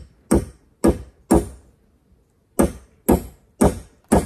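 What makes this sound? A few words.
wood striking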